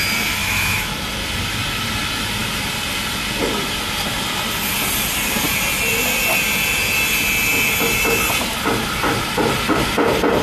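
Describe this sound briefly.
A steady hiss with a few faint held tones.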